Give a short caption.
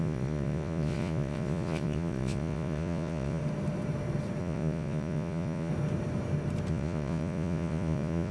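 Boeing 787-9 cabin noise while taxiing, heard from a window seat over the wing: a steady engine and air-system hum.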